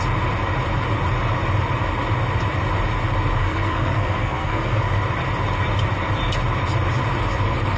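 Steady rushing airflow and ventilation noise on an airliner's flight deck in flight, with a low hum and a faint steady tone. A couple of faint clicks come about six seconds in.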